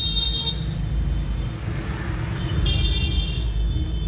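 Road traffic rumbling, with a vehicle horn sounding twice: once for over a second at the start, and again briefly about two and a half seconds in.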